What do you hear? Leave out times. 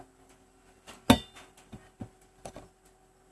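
Irregular clicks, taps and knocks of small objects being handled.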